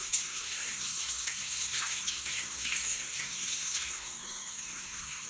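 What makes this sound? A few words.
running tap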